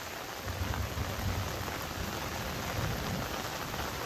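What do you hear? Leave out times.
Heavy rain falling steadily on an umbrella. Low thunder rumbles come and go over it.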